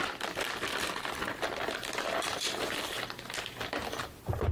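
Clear plastic bag crinkling and rustling as a device is pulled out of it, with irregular crackles throughout. A dull knock comes near the end.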